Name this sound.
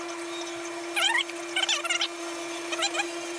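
soldering gun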